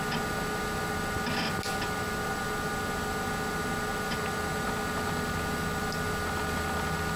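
Steady electrical hum from a desktop computer and its CRT monitor, with a few faint clicks and light taps scattered through, the loudest a short cluster about a second in.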